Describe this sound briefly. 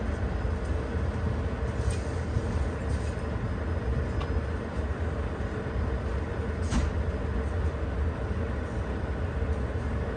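Passenger train hauled by a Škoda 69E electric locomotive running along the line.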